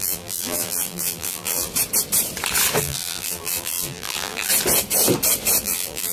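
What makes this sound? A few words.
spray can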